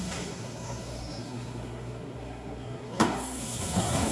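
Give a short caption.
CNC vertical mill (Haas VF-2SS) changing tools: a falling whine as the spindle winds down.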